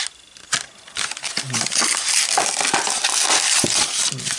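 Plastic blister packaging and cardboard of a Pokémon card tripack crinkling and rustling as it is pulled apart by hand and the boosters are taken out, with sharp crackles. It falls quiet briefly near the start, then rustles on continuously from about a second in.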